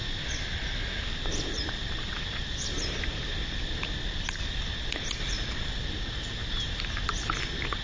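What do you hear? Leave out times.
Rural outdoor ambience: a steady high-pitched insect drone with scattered short bird chirps.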